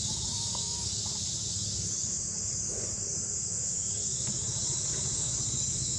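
Steady, high-pitched drone of a forest insect chorus over a low rumble, with a few faint clicks.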